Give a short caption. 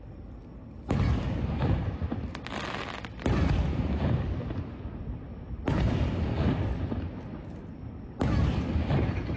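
Aerial firework shells bursting.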